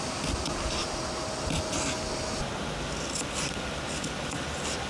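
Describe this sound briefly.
Hand preparation of vegetables.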